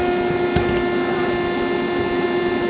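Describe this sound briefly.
A steady electrical hum with even overtones and hiss under it.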